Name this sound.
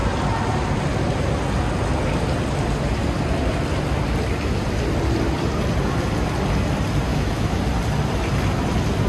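rushing noise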